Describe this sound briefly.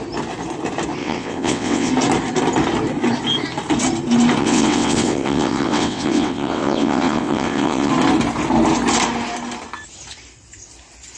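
Footsteps crunching and scraping on a freshly rolled gravel path.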